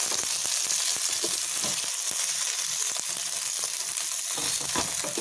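Boiled potato pieces sizzling in hot oil in a pan, stirred with a wooden spatula that scrapes and knocks on the pan at irregular moments.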